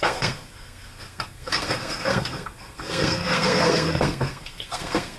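Plastic parts of a vintage toy playset being handled and fitted together: scattered light clicks and knocks, with a longer stretch of scraping and rubbing about three to four and a half seconds in.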